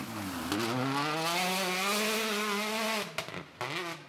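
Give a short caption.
Rally car engine revving hard, its pitch climbing and falling several times as it shifts gear and lifts off.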